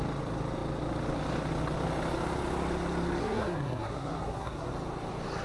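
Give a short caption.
Honda ADV150 scooter's single-cylinder engine running under way, with road and wind noise.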